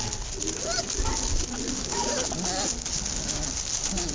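Four-week-old English pointer puppies whimpering and whining softly: several faint, wavering calls overlapping one another.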